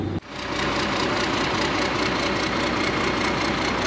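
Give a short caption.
Alvis Stalwart's turbo diesel engine running, with the Hiab crane's hydraulics working the boom.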